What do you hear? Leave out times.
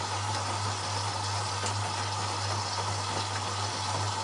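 Hotpoint Liberator 1826 washing machine taking in water: a steady rush of water over a low hum.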